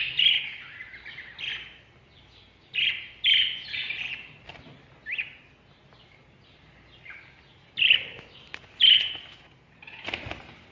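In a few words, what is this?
budgerigar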